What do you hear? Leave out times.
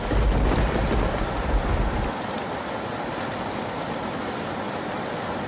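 Steady rain falling throughout.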